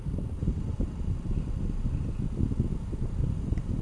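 Uneven, gusty low rumble of wind buffeting the microphone.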